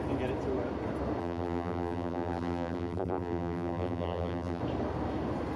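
Railway station platform ambience: a steady rumble from a train standing at the platform, with distant voices and a brief sharp sound about two and a half seconds in.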